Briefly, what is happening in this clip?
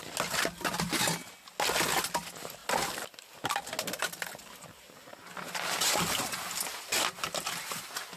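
Split firewood clattering and knocking as chunks are tossed onto a woodpile, many sharp wooden knocks in quick succession.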